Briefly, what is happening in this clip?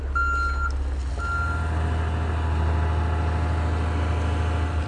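Dump truck backing up.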